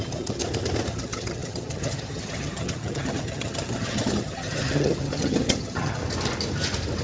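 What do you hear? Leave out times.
Domestic pigeons cooing low, with scattered small splashes and wing flutters as they bathe in a metal bowl of water.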